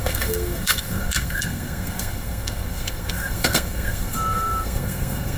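Screwdriver working screws in an inkjet printer's metal frame: scattered clicks and ticks of metal on metal, the sharpest a little over half a second in, over a steady low hum.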